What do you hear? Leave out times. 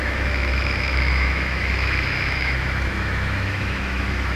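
Rainforest ambience.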